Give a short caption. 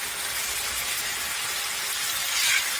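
Ground beef and onion sizzling in a frying pan, a steady hiss.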